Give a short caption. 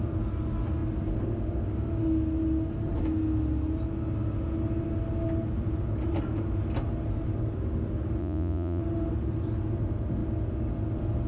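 Excavator's diesel engine running steadily, heard from inside the cab, with a constant whine over the drone as the bucket backfills dirt around concrete piers.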